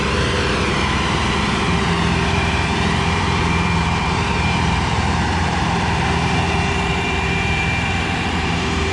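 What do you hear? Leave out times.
Sonalika DI-750 III tractor's diesel engine running steadily under load, pulling a trolley heaped with sand, a low even drone with a thin steady high whine above it.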